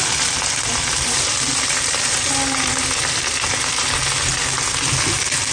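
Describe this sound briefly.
Whole giant freshwater prawns sizzling and frying in oil in a nonstick pan, with steady spitting hiss. A spatula scrapes and taps against the pan now and then as the prawns are turned.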